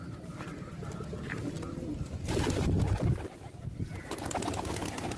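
Fantail pigeons cooing, a low pulsing murmur, with a loud rushing burst about two and a half seconds in.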